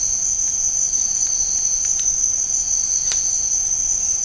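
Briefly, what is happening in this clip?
Chorus of rainforest insects at night: a steady high-pitched trill.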